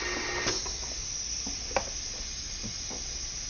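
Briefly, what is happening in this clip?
Pneumatic tamp label applicator (Take-A-Label TAL-3100T) coming under compressed air.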